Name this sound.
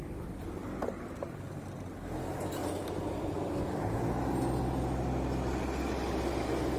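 lawn mower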